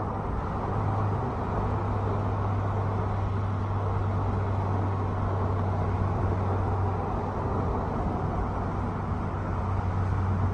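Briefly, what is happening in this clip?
Steady in-cabin sound of a 2023 Toyota GR86 cruising at highway speed: a constant low drone from its 2.4-litre flat-four engine under an even wash of tyre and wind noise.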